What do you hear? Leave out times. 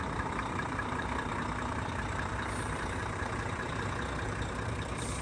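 Volvo FH truck's diesel engine running as the tractor unit manoeuvres, with a couple of short hisses.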